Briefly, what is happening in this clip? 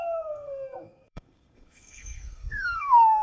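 A dog whining in three long, high cries, each sliding down in pitch.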